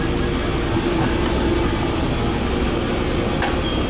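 Steady hum of commercial kitchen equipment and ventilation at a fast-food prep line, with a single sharp click about three and a half seconds in.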